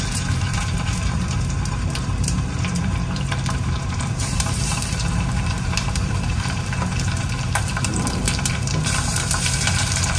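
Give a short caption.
Flour-coated fish slices sizzling in hot oil in a small saucepan, with many scattered pops and crackles.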